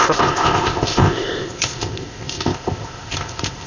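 Handling noise from repair work on a plastic headphone headband: quick clicks, taps and rustles as a toothpick is pushed in and small tools are moved about on the mat. The clicks are busiest in the first second and a half, then thin out to scattered light ticks.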